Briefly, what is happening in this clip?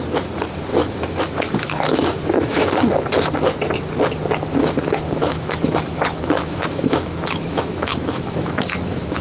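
A person chewing pani puri with the mouth full: the crisp fried puri shells crunch and crackle in many small, quick bites and chews.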